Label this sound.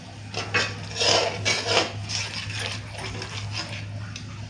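spoon stirring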